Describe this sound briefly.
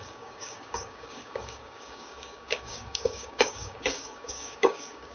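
Wooden spatula stirring and scraping vermicelli roasting in a little oil in a steel pan, with irregular faint clicks and scrapes against the pan and a faint steady tone underneath.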